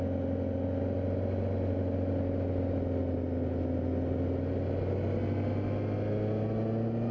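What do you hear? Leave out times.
Honda CBR1000RR-R Fireblade SP's inline-four engine heard on board, its pitch climbing under acceleration in several pulls, dropping suddenly at gear changes and falling away as the throttle closes between them.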